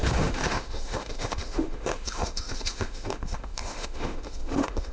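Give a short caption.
Close-miked crunching and chewing of freezer frost ice, a dense run of crisp crunches, with a metal spoon scooping into the frost.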